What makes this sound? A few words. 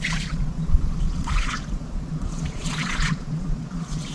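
water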